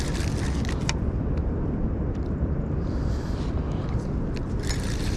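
Carp fishing reel being wound in short bursts while a hooked carp is played on a bent rod: a fine whirring, ticking hiss for about a second near the start and again near the end, over a steady low rumble.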